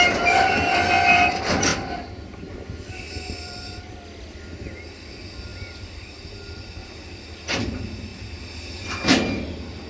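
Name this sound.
train wheels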